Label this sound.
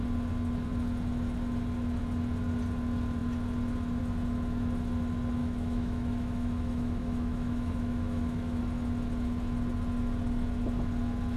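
machine hum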